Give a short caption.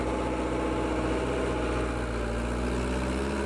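An engine revved up several times, each rev a rising whine.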